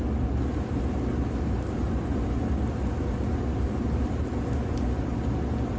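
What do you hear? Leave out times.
Food sizzling on the grate of an open kamado grill under a steady low rumble.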